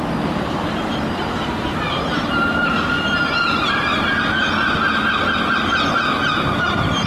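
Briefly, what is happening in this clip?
Container freight train moving away over curving track, its wagon wheels squealing in drawn-out, wavering high tones that come in two long stretches.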